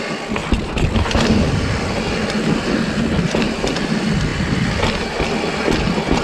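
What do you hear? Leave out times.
Ibis Ripmo AF mountain bike rolling along a dirt singletrack: steady tyre noise on the dirt, with frequent small clicks and rattles from the bike over bumps.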